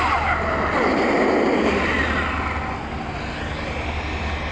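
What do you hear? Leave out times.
Traxxas X-Maxx 8S RC monster truck's brushless electric motor whining through several runs, its pitch rising and falling with throttle.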